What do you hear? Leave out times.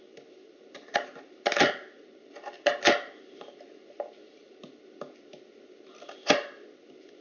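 Chef's knife chopping peeled sweet potato into cubes on a bamboo cutting board.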